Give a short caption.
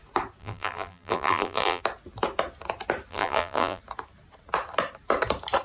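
Tiny paper pieces being pushed out of a die-cut snowflake frame with a pointed poking tool. It makes a run of light clicks and paper crackles in short spells, with brief pauses between them.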